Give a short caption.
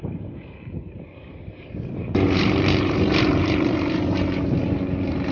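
Sukhoi Su-26 aerobatic plane's nine-cylinder radial engine and propeller running in flight.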